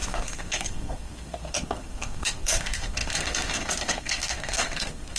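Hand hex driver unscrewing the screws that hold the centre diff set in an RC truck chassis: a run of irregular light clicks and ticks, with one sharper knock about two and a half seconds in.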